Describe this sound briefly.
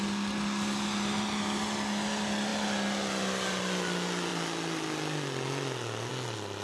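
A John Deere farm pulling tractor's diesel engine at full throttle dragging the sled.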